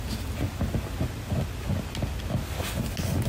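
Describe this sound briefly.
A Maltipoo puppy digging and scratching with its front paws at a fleece cushion and blanket in its bed.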